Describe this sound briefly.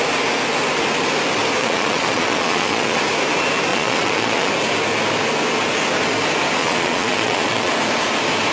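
Steady mechanical noise with a low hum from the machines of a french fries processing line running: conveyors and processing equipment.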